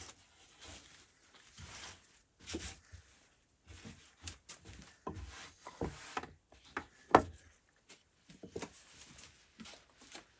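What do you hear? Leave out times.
Cordless drill/driver running in two short bursts, the first rising in pitch as it spins up, as the wooden table is fastened together, with sharp knocks of wood between and after. Later, softer rustling of a fabric tablecloth spread over the table, and light knocks as things are set on it.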